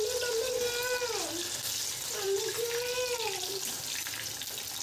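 Cornflour-battered corn kernels sizzling steadily as they deep-fry in hot oil in a kadhai. Over it, a high voice holds long notes that slide downward, three times.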